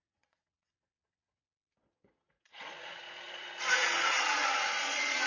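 Milwaukee M12 Fuel 5-3/8-inch brushless cordless circular saw spinning up nearly two and a half seconds in, then cutting a 45-degree bevel through a primed board about a second later, much louder once the blade is in the wood.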